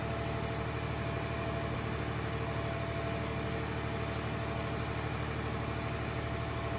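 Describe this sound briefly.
Hydraulic machinery of a scrap car shell baler and its grab loader running at a steady drone with a constant hum as the grab lifts a car shell into the press chamber.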